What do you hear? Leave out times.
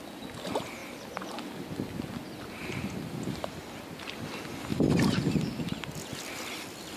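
Hooked rainbow trout splashing and swirling at the surface as it is played on a fly rod, over light rain pattering on the water.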